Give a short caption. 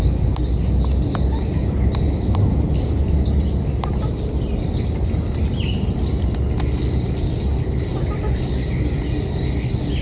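Outdoor ambience.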